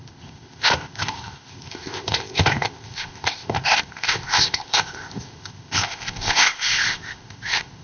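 A cardboard box of colored pencils being opened and handled: a run of papery scrapes, rustles and small clicks, with a sharp click about half a second in.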